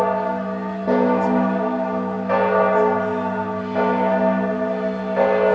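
A bell tolling slowly, struck about every one and a half seconds, each stroke ringing on under the next.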